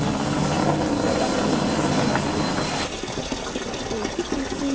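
Diesel running from a siphon hose into a jerrycan: a steady liquid fill.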